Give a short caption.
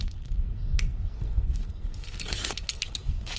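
Dice rattling in a cupped hand and clattering onto a concrete step.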